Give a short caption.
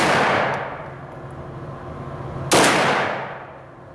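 Five 9mm shots from a Glock 34 pistol, each with a long echoing tail off the concrete range walls.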